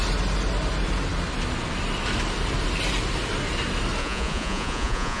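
Large diesel coach engine idling close by: a steady low rumble, with a brief hiss about two and a half seconds in.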